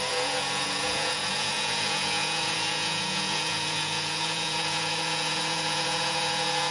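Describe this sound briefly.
CNC gantry milling machine's spindle running while an end mill cuts a circular groove into an aluminium block: a steady whine over cutting noise, with faint tones gliding up and down as the cutter travels.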